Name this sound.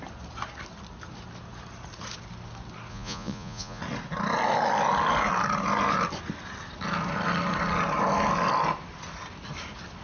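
dog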